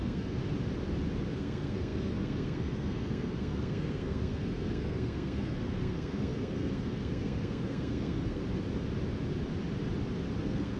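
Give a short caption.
Water spilling over a low river dam: a steady, deep rushing noise with no breaks.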